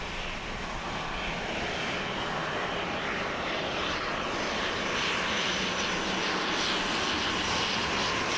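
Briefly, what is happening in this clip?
Passenger airliner's engines running loud and close, a continuous rushing engine noise that holds steady.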